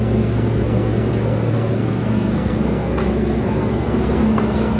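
A ship's engines and machinery droning steadily, heard on deck: a low hum with a few steady tones, the lowest of which fades out about two seconds in.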